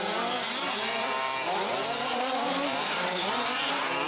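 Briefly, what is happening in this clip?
Several 1/5-scale remote-control 4WD trucks racing, their small petrol two-stroke engines overlapping. Each keeps revving up and dropping back as the trucks accelerate and brake around the track.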